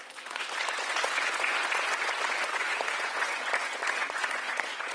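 Audience applauding: dense clapping from many hands that breaks out suddenly, builds over the first second and then holds steady.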